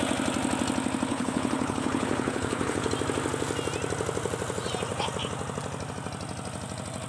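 Single-cylinder diesel engine of a two-wheel walking tractor running steadily under load as it pulls a loaded trailer, with an even fast chugging beat that grows a little quieter toward the end.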